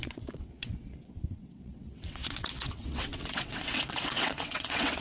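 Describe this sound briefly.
Foil coffee bag crinkling and rustling in several bursts as it is handled and ground coffee is poured from it into a metal pot.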